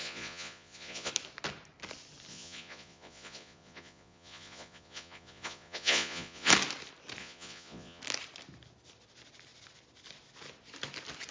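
Clear plastic packaging crinkling and rustling as it is handled and pulled open by hand, with occasional tearing. Irregular crackles throughout, loudest a little past halfway.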